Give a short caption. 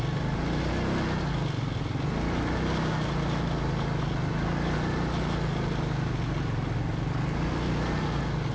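ATV (quad) engine running close to the microphone as it drives a muddy forest trail, rising and falling in revs a few times as the rider works the throttle.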